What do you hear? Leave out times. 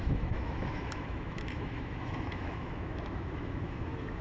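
Wind rumbling on the microphone over the wash of river water around a boat, steady throughout, with a few faint light clicks.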